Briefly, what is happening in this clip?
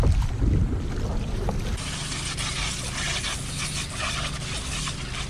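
Wind buffeting the microphone over water sounds around a kayak on calm sea.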